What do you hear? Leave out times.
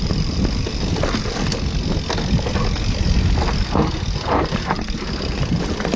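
Specialized Turbo Levo SL e-mountain bike riding over a rough trail.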